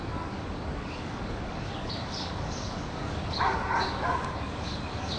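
Steady outdoor background ambience with small birds chirping on and off, and a brief, louder animal cry about three and a half seconds in.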